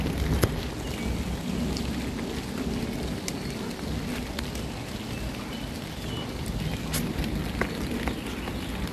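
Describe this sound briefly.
Pileated woodpecker pecking at tree bark.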